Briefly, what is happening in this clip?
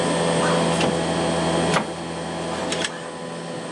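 CNC turret lathe at work on bar stock, turning, drilling and parting off.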